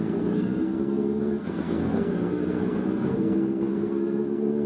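Motorcycle engine running while riding, its pitch climbing slowly and dipping briefly about one and a half seconds in, as the throttle eases off or a gear changes.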